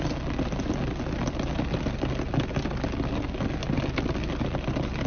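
Rain falling on a car's roof and windows, heard from inside the cabin: a steady hiss with many small scattered drop ticks.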